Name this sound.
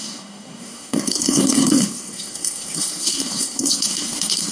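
kitchen faucet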